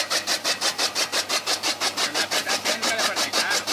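Chaff cutter (kutti machine) run by a 2 hp Crompton motor, its flywheel blades chopping dry straw in a fast, even rhythm of about five cuts a second.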